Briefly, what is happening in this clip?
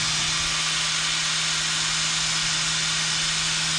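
Handheld electric angle grinder running at steady speed while it grinds metal off a small pulley part, with a constant motor whine under the rasp of the disc on the metal.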